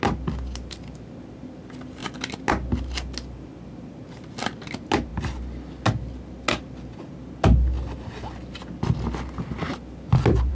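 Sports trading cards in plastic sleeves being handled: scattered sharp clicks and taps at irregular intervals, several with a soft thump as they are set down or tapped together.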